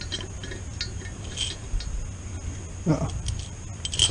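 A few faint, scattered metallic clinks of steel bolts and a wrench being handled while exhaust manifold bolts are threaded in by hand.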